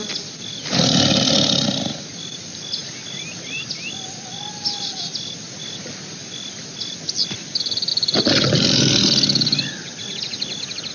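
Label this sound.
tiger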